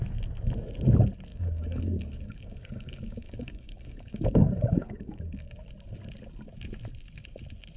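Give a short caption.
Muffled underwater water noise: gurgling and sloshing with a low rumble, swelling irregularly a few times.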